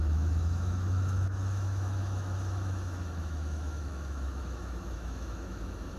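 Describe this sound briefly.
Snow-clearing equipment at work, a plow truck and a wheel loader, their heavy diesel engines running with a steady low hum.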